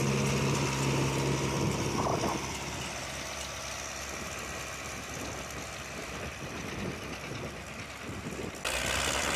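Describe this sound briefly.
Antique farm tractor engines running as tractors go past at a plowing demonstration. First a John Deere 3020 diesel.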